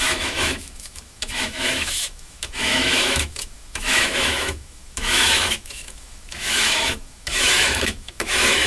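Repeated rubbing strokes across a sheet of craft vinyl, smoothing it flat, about one swipe a second.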